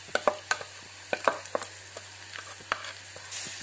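Shallots, ginger, garlic and curry leaves frying in coconut oil in a metal wok, with a steady sizzle and repeated sharp clinks of a steel spoon against the pan. Near the end the sizzle grows louder as wet chilli-powder paste goes into the hot oil.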